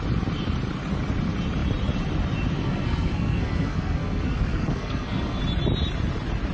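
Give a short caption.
Wind buffeting the microphone over a steady low rumble, with the faint whir of a BMW's electric-hydraulic retractable hardtop folding closed beneath it.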